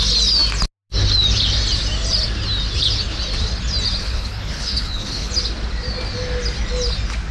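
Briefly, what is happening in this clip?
Small birds chirping and singing over a steady low rumble.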